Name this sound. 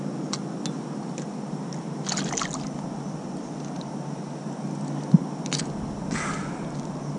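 water splashing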